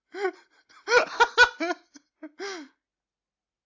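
A man laughing in a run of short, pitched, breathy bursts, with a couple of sharp clicks in the middle; the laughter stops about three seconds in.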